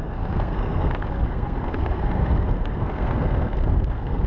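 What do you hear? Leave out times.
Wind rushing over an action camera's microphone on a mountain bike riding fast down a dirt trail, mixed with the clatter and rattle of the bike over rough ground.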